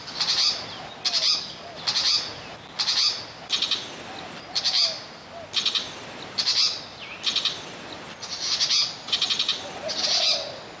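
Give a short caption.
Burmese shrike calls played as a trapping lure.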